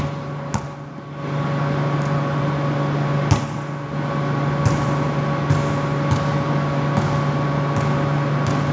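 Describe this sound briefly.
A steady hum holding several constant tones.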